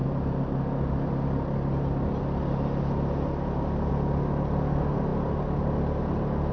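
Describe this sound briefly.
Kymco Downtown 350i scooter's single-cylinder engine running at a steady note.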